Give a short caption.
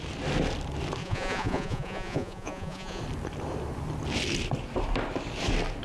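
People chewing crumbly Turkish halva, with small clicks, crackles and brief hissy mouth and handling noises scattered through.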